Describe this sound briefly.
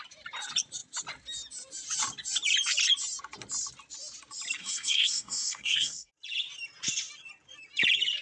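A flock of budgerigars chattering and warbling in a cage.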